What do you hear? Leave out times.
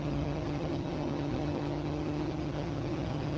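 Volvo B7TL double-decker bus under way, heard from inside the upper deck: a loud, vacuum-cleaner-like whine from the engine cooling fan over the running diesel.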